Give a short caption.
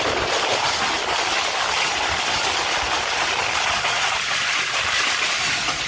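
Tez Gam Express passenger train running along the track: a steady loud rush of noise laced with many quick rattling clicks from the wheels and carriages.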